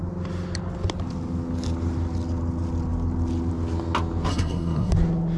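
A steady motor drone, like a distant engine, hums in the background. A few short clicks and rustles come through, the sharpest about four and five seconds in.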